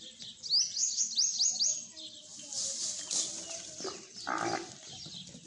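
A small bird chirping: a quick run of about six sharp, high chirps about half a second in. Later comes a short, lower-pitched noise of uncertain source, over outdoor farmyard background.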